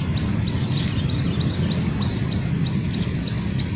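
Open-air background noise: a steady low rumble, with a small bird's short high chirp repeating about four times a second.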